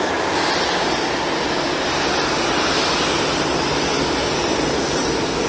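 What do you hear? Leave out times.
Boeing 787-9's Rolls-Royce Trent 1000 turbofan engines running at taxi power as the airliner taxis past.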